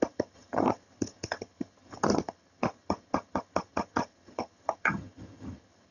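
Long fingernails tapping and clicking on hard soap spheres held in the hands, in a quick, irregular run of sharp taps with a few scratchy strokes. A few duller knocks come about two-thirds of the way in and again near the end, as the spheres are handled and set down.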